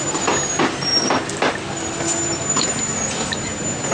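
Busy outdoor street-market ambience: a steady hum under a thin high whine. Four sharp knocks or clatters come between about half a second and one and a half seconds in.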